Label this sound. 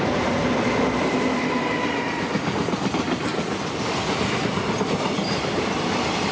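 freight train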